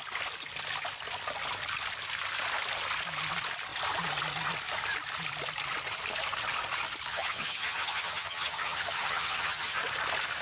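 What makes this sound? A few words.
water splashing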